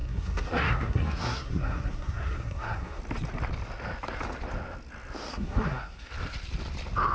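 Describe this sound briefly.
Mountain bike descending a rough dirt trail at speed: wind buffeting the microphone, tyres rumbling over dirt and rock, and the bike rattling and knocking over bumps.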